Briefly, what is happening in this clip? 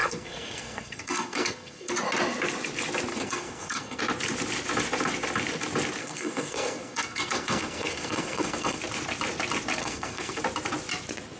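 Irregular small clicks, taps and rattles of a screwdriver and cables being worked by hand inside a desktop PC's metal case, around the CPU heatsink fan.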